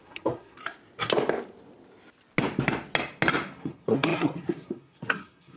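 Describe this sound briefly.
Metal parts clinking, knocking and scraping as the crankshaft of a Briggs & Stratton 3 HP engine is worked out of its crankcase.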